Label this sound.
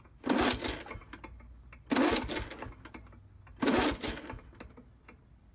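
lawn mower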